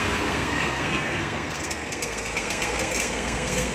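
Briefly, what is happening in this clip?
Steady roadside traffic noise: a coach bus's engine and tyres fading as it drives off along the road.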